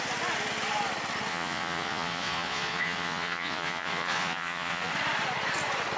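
An engine runs steadily, with people's voices calling out over it.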